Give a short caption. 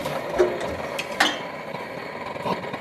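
Single-cylinder hot-bulb Lanz Bulldog engine being turned over by hand at its flywheel before it fires: scattered metallic clicks and knocks over a steady mechanical hum.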